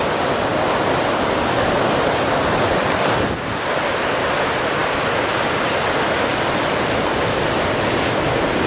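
Sea surf washing steadily over a rocky shore, with a brief lull about three seconds in.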